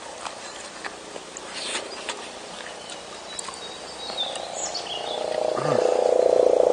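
A man eating from a wooden spoon: a few light clicks of the spoon and chewing, then a long drawn-out hum through closed lips that swells louder over the last few seconds.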